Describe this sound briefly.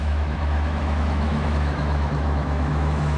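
A vehicle's engine running steadily, a loud low hum with road or running noise over it.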